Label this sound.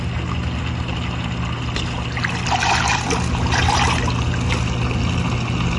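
fish splashing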